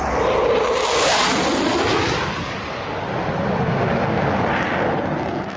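Fighter jet flying past overhead, its engine noise a rushing rumble with a swirling, sweeping quality. It swells about half a second in and again past the middle, then fades and cuts off near the end.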